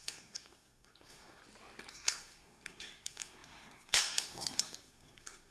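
Snow crab leg shells cracking and snapping as they are broken open by hand, heard as a scatter of sharp cracks. A strong one comes about two seconds in and the loudest about four seconds in.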